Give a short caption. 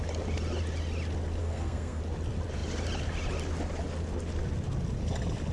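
Wind and sea on a rock jetty over a steady low drone.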